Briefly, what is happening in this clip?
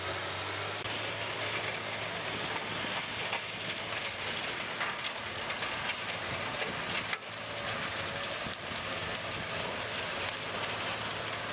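Heavy diesel machinery running steadily: a Peterson 4710B horizontal grinder, powered by a Caterpillar C18 diesel, grinding pine plantation slash while a tracked excavator feeds it. A steady low hum runs under the noise.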